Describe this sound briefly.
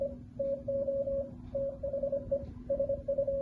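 Morse code beeps from a smartphone's GGMorse app.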